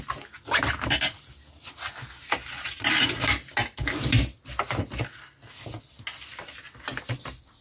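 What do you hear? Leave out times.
Heavy double-sided scrapbook paper folded along its score lines, the creases burnished with a plastic bone folder.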